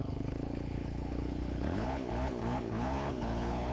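Sport quad bike's engine running steadily at low speed, then from about two seconds in revving up and down several times in quick succession as the quad speeds up.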